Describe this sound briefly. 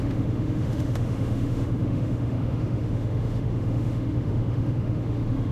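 Bus engine and road noise heard from inside the cabin, a steady low hum.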